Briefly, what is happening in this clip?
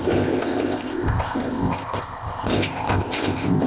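Racing pigeons cooing inside the crates of a pigeon transport truck, low warbling coos.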